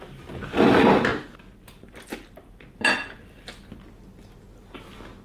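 Metal fork scraping and clinking against a plate while eating: a longer scrape about a second in, then a few separate clinks, the sharpest about three seconds in.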